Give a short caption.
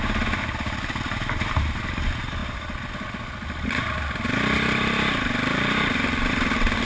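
KTM 400 EXC's single-cylinder four-stroke engine running as the trail bike rides a muddy, rutted lane, the revs rising and falling with the throttle.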